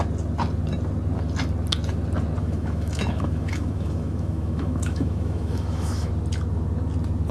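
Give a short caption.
Close-up chewing and wet mouth clicks from people eating smoked fish and rice by hand: scattered short sharp clicks.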